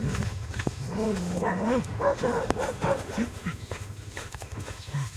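A dog barking in a quick run of calls through the middle seconds, one of them drawn out longer, with scattered light clicks around them.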